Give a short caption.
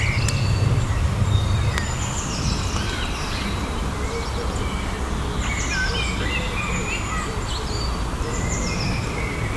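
Woodland birdsong: many small birds chirping and singing in quick, overlapping short phrases over a steady low background hum.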